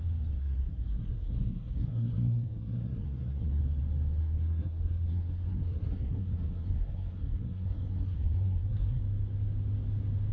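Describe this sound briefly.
Car cabin rumble of engine and road noise while driving, steady and low.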